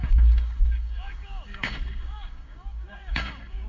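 Two sharp gunshots about a second and a half apart, with faint distant shouting between them and wind rumbling on the microphone.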